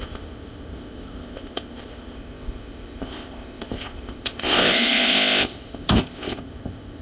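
Bosch cordless drill with a small bit drilling a pilot hole in a 3 mm acrylic panel. The motor runs in one burst of about a second, just past the middle, its whine rising to speed, holding, then dropping as it stops. Faint clicks and taps come before it, and a sharp click follows shortly after.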